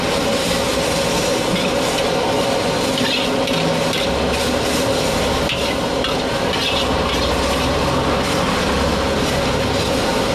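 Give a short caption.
Steady rush of a gas wok burner under udon noodles cooking in sauce in a carbon-steel wok.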